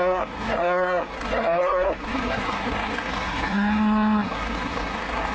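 Beef cattle mooing. Three short calls rise and fall in the first two seconds, then a flatter, lower moo comes about four seconds in, and another rises and holds near the end.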